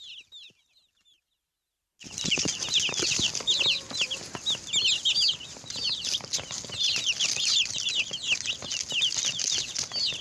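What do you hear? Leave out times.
A flock of young broiler chicks peeping, with many rapid, high chirps overlapping and scattered light ticks among them.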